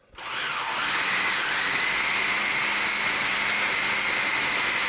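Electric food processor motor running, chopping raw meat coarsely for chorizo. It starts a moment in, spins up over about a second, then runs steadily with a high whine.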